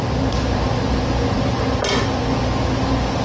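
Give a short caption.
Steady mechanical hum of kitchen machinery.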